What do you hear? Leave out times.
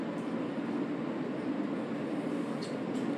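Running noise inside an R143 subway car as it rolls slowly through an elevated station: a steady rumble of wheels and running gear with a faint steady high tone.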